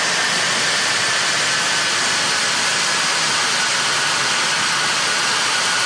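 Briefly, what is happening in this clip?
Twin Pratt & Whitney F119 turbofans of an F-22 Raptor taxiing.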